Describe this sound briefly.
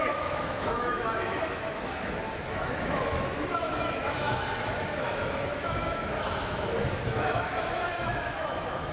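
Crowd chatter of many overlapping voices echoing in a large indoor hall, with scattered thuds throughout.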